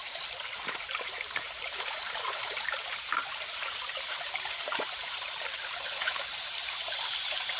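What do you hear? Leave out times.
Stream water trickling and running steadily.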